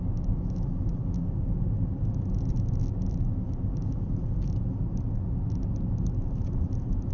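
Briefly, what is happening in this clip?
Steady low rumble of tyre and engine noise inside a car's cabin while it cruises at a constant speed. Faint light clicks or rattles come and go throughout.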